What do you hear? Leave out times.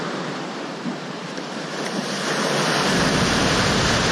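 Ocean surf, a steady rush of breaking waves that swells and eases.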